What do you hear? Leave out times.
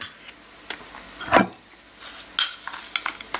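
Small cut-glass bowl and metal spoon clinking and tapping against a plate as a crispy fried topping is tipped out onto a dish.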